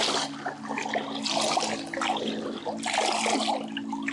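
Shallow river water splashing and sloshing in irregular surges, about four in all, as a small Atlantic salmon is released from a landing net by hand.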